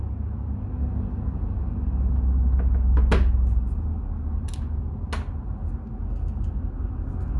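Hands handling a small white plastic Xiaomi Mi 360 security camera, with a low handling rumble and three sharp plastic clicks between about two and a half and five and a half seconds in.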